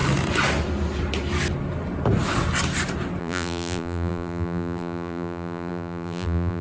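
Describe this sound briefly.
Hands working at a resin craft bench.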